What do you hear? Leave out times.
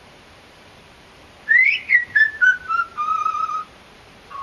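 Blue-fronted amazon parrot whistling a string of short gliding whistles with pauses between them.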